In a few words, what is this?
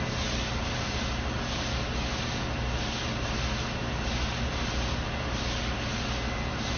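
windshield wipers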